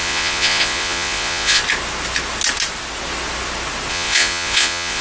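Click-type torque wrench ratcheting and clicking as it tightens intake manifold bolts on the first pass at about 15 ft-lb: a handful of sharp, separate clicks, the loudest about four seconds in.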